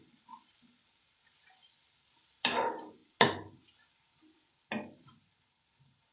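Metal spoon stirring a thick masala in a non-stick kadai, knocking sharply against the pan three times: twice in quick succession about two and a half seconds in, then once near five seconds.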